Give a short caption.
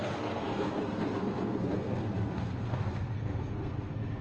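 Jet aircraft passing low, directly overhead.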